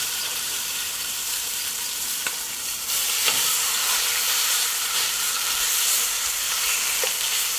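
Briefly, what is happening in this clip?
Ox cheeks sizzling steadily as they sear in a hot cast-iron Dutch oven, with a few faint clicks as metal tongs move the meat.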